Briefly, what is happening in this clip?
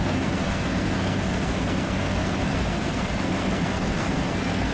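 A steady machine hum with a low drone, unchanging throughout.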